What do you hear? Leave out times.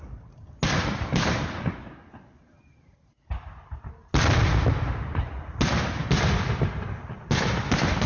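Aerial firework shells bursting in a series of sharp booms, each trailing off slowly.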